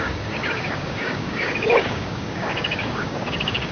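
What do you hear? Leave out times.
A faint chorus of frogs calling from the flooded marsh.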